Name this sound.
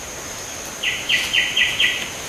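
knocks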